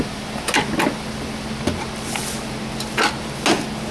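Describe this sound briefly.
Chrysler PT Cruiser's plastic tail-light assembly being pulled by hand out of its retaining clips.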